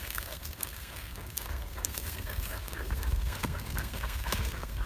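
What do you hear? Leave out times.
Several dogs sniffing and panting as they dig at a mouse burrow in dry, cloddy soil, with frequent short scrapes and clicks of paws and loose clods over a low rumble.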